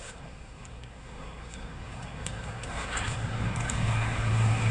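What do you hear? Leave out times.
Scattered clicks and rustles from hands binding a small grass broom with plastic strip.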